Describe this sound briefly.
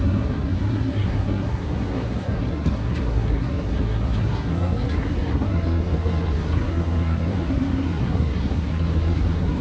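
Steady low rumble of outdoor city ambience, heaviest in the bass, with no distinct events.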